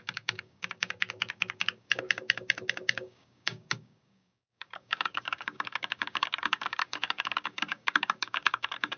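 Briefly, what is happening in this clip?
Typing on a Keychron K5 SE low-profile mechanical keyboard with Gateron low-profile 1.0 Brown tactile switches and PBT keycaps, a fast clatter of keystrokes with short pauses.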